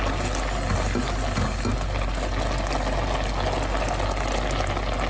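Bamboo rice simmering in water in a nonstick pan: a steady bubbling hiss with many small pops.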